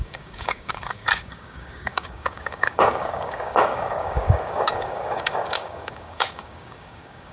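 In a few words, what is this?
handgun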